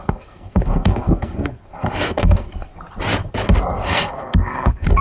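Rough rubbing and scraping of a hand working through a small dog's fur and bedding, broken by several sharp, irregular knocks.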